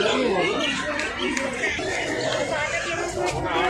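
Several people talking at once: overlapping conversational chatter, no single voice standing out for long.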